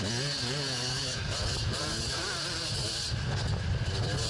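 Dirt bike engine revving as the bike is ridden over snow, its pitch rising and falling with the throttle, over a steady hiss.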